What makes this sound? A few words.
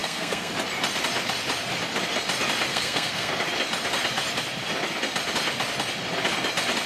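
crossing bell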